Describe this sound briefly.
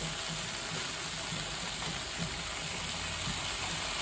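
Frozen garlic cubes sizzling as they melt in hot olive oil in a stainless steel skillet, stirred with a wooden spoon; the sizzle grows steadily louder.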